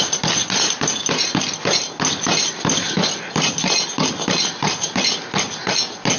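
A punching bag being struck in a rapid, irregular flurry of short blows, several a second.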